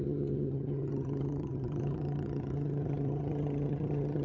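A 125cc pit bike's single-cylinder four-stroke engine running under way at a fairly steady pitch, heard close-up from the bike itself through a corner.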